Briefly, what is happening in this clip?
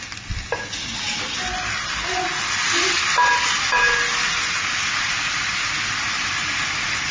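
Marinated chicken pieces sizzling as they fry in onion-tomato masala in a stainless steel pan, stirred with a wooden spatula.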